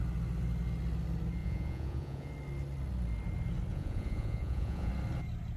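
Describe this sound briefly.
Heavy diesel engine of earthmoving machinery running loudly, its revs swelling and easing as it works.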